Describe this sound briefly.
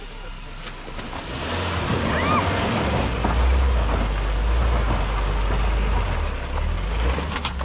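Suzuki Jimny JB74's four-cylinder petrol engine working at low revs as it crawls over a steep, rutted off-road slope.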